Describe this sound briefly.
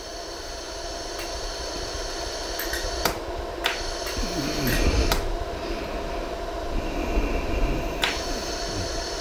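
A 100-joule iWeld jewelry laser welder firing single pulses, each a sharp snap, about half a dozen at uneven spacing, as white gold wire is fused onto the prong tips of a diamond ring. Under them runs the machine's steady hiss and hum.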